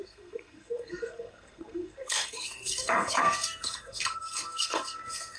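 Metal spoon whisking thick curd in a steel vessel: soft stirring at first, then from about two seconds in a run of clinks and knocks of the spoon against the steel, with the vessel ringing briefly after the harder strikes.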